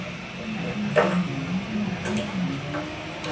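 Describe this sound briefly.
Ratcheting T-handle tap wrench clicking as an M4 hand tap is worked back and forth to cut threads in a thin metal panel: light, irregular ticks, with a faint low wavering hum underneath.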